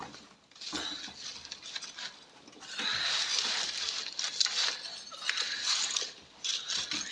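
Scratching and scraping from behind a wall, coming in uneven bursts with quieter gaps between them.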